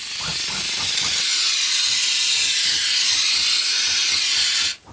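Aerosol can of expanding foam spraying: a steady hiss that swells over the first second or so, holds, and cuts off suddenly near the end.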